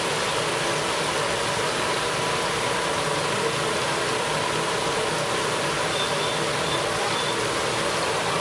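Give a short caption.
Chicken legs deep-frying in hot oil in a kadai: a steady, loud sizzle.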